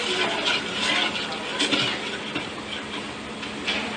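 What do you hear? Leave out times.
A spoon stirring coconut milk in a small stainless steel pot, giving faint, irregular taps and scrapes against the pot's sides.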